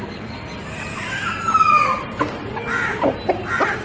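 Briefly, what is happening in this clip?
Birds calling.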